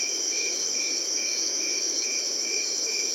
The Funny Farm, Meaford, ON, Canada - Late night summer insects
Crickets and grasshoppers in the wheat fields. Telinga stereo parabolic mic with Tascam DR-680mkII recorder.